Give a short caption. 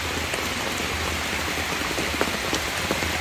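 Heavy rain falling on a muddy, waterlogged yard: a steady hiss with scattered faint drip ticks.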